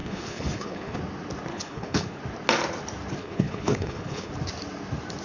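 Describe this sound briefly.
Cardboard box being opened by hand: flaps folded back and packing handled, with several sharp knocks and scrapes.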